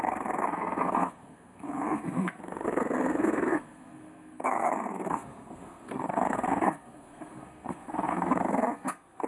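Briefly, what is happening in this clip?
Three-week-old English Bulldog puppies growling at each other as they play-fight.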